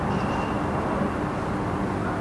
Boza is a drink of fermented wheat, its origins date back to quite long ago. by now not much more than an ottoman atavism, it is rare to hear somebody like this man passing thorugh the streets, vending a home made version from a big metal vessel and serving portions to people at their windows.